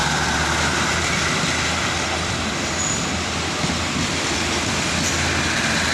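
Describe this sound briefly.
State Railway of Thailand NKF diesel railcar train pulling out past close by.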